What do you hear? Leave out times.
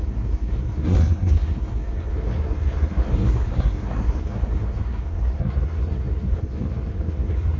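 Bus driving at road speed, heard from inside at the front.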